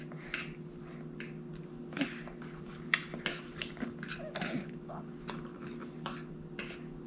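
A baby chewing a mouthful of soft durian: faint, irregular wet smacks and clicks of the lips and tongue, over a steady low hum.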